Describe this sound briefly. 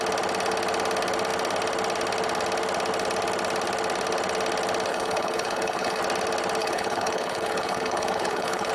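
Steady whirring and light clatter of an 8mm film projector running, an even mechanical hum that holds unchanged throughout.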